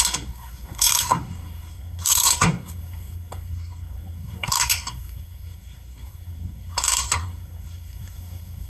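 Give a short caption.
Hand ratchet clicking as it tightens a rear differential fill plug.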